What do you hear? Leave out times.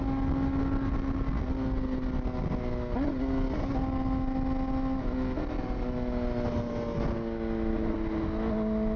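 Sportbike engine running steadily at road speed over a steady low rush.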